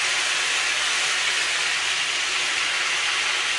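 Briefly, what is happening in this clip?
Freshly added spiced plantain pieces deep-frying in hot oil in a wok.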